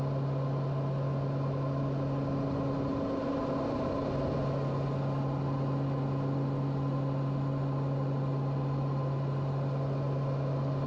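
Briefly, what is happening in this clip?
LET L-410 Turbolet's twin turboprop engines and propellers droning steadily in flight, heard inside the cockpit.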